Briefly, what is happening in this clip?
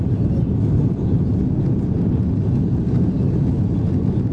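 Steady low rumble inside an Airbus airliner's cabin as it rolls along the ground, with the jet engines running and the wheels on the pavement. The noise sits mostly in the low range and holds even, with no spool-up.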